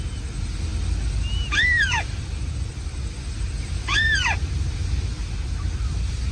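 Recorded bird lure call played on loop from a decoy speaker: three short calls about two and a half seconds apart, each rising then falling in pitch, over a steady low rumble.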